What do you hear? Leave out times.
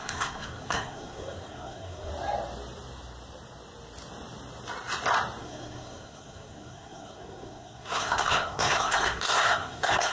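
Scattered sharp clicks and taps of small tools and pieces being handled and set down on a stone countertop during crafting work.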